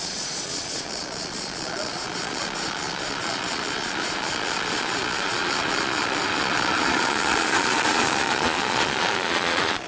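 Trenitalia regional push-pull passenger train, cab car leading, running into the station and passing close by: wheel and rail noise growing steadily louder, with a high hiss strongest near the end, then cut off suddenly.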